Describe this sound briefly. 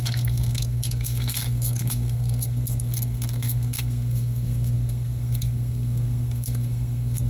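Origami paper being folded by hand: soft crinkles and small clicks as the fingers crease and press small flaps, scattered irregularly throughout, over a steady low hum.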